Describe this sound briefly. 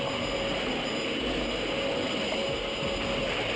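Upright vacuum cleaner running steadily, a constant motor whine over a rushing of air, as it is pushed across a hardwood floor.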